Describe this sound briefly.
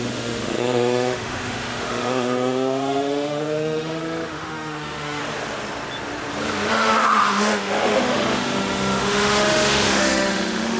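Motorcycles accelerating past one after another. Each engine's pitch climbs and drops back again and again as the rider shifts up through the gears.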